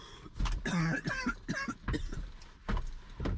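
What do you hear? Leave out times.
A man coughing hard and over and over in a long coughing fit after a deep hit from a disposable vape held until it blinks.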